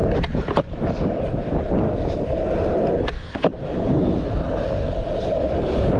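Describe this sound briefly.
Skateboard wheels rolling steadily on pavement, with sharp clacks of the board.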